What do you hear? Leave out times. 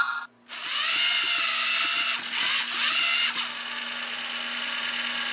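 LEGO Mindstorms EV3 robot's electric motors whining as it drives through its program.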